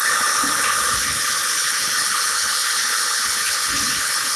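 Water tap running steadily into a bathroom sink while the face is wetted for a shave.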